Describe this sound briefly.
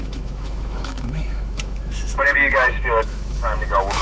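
Steady low rumble of wind.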